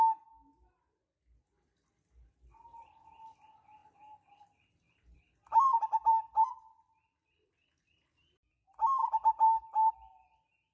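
Zebra dove cooing: phrases of rapid staccato coos, one at the start, one about six seconds in and one about nine seconds in, with a softer, drawn-out coo between the first two.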